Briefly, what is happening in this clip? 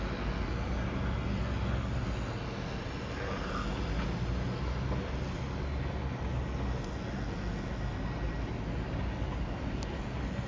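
Stadler WINK bimodal multiple units' combustion engines running with a steady low drone as a train pulls slowly into the station.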